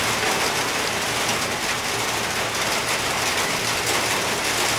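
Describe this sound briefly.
Steady rain falling: an even hiss of drops with small scattered ticks.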